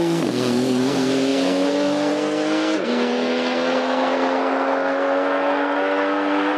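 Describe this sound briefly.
Porsche 911 GT2 RS's twin-turbo flat-six at full throttle. Its pitch climbs steadily through each gear and drops at every upshift.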